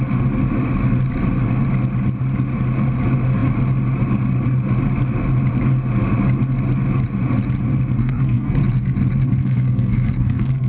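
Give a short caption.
Steady rumble of wind and road noise on a GoPro camera moving along a country lane, with a constant low hum and no break.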